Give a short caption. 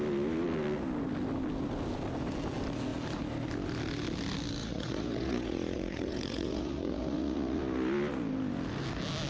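Dirt bike engine revving hard under way, its pitch rising and falling again and again as the throttle opens and closes.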